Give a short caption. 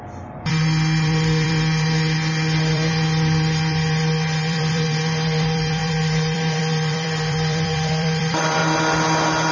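Spindle motor of a homemade CNC router running with a steady hum and a high whine while its engraving bit mills a copper-clad circuit board.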